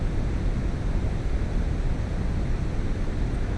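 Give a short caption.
VW T4 Eurovan's 2.5-litre five-cylinder petrol engine running steadily, heard close up as a constant low rumble.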